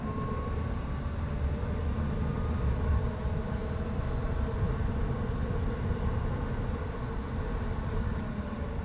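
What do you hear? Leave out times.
Steady road and wind noise heard from under a moving car at its rear suspension: a continuous rumble of tyres on the road, with no engine note standing out.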